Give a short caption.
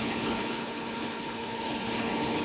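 Changfeng CF-DZ1625ATC1 CNC wood router with its spindle running as the bit cuts a circular groove in a wood panel.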